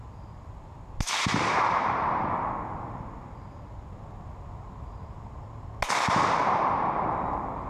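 .308 Remington 700 SPS bolt-action rifle fired twice, about five seconds apart, heard from downrange near the target. Each shot is a sharp crack with a dull thud just after, then the report rolls across the field and fades over about two seconds.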